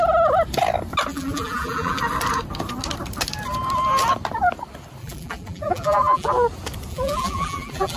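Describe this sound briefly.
Backyard hens clucking and making short, rising-and-falling calls over one another.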